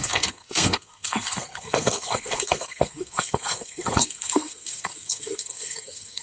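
Scattered clicks and knocks of kitchen utensils and containers being handled, with one sharp knock about half a second in.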